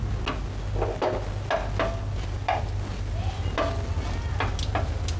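A spatula stirring cumin seeds and dried red chillies in hot oil in a nonstick frying pan, tempering the spices: a faint sizzle with about ten irregular sharp clicks as the spatula knocks and scrapes against the pan.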